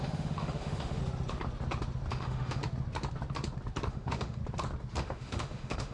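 Two horses' hooves clip-clopping on a concrete lane at a walk: sharp, irregular strikes several times a second.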